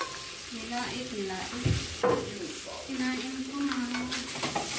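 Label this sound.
frying pan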